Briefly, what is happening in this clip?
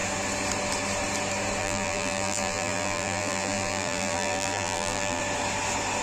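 Steady machine hum and whir, with a few faint clicks.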